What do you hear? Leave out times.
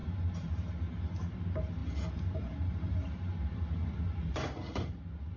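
Wooden spatula scraping sticky, freshly cooked tapioca dough out of a pan into a mixing bowl.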